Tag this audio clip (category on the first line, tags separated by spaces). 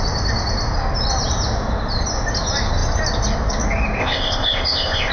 Soundscapes > Nature
alice-holt-forest field-recording soundscape nature